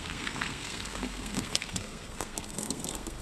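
SUV driving slowly over a gravel yard: a low engine rumble with tyres crackling on the gravel, and a few sharp pops and clicks from stones under the wheels.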